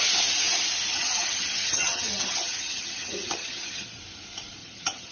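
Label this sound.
frying pan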